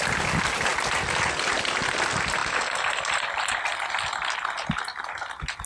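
Audience applauding, the clapping slowly fading and dying away near the end.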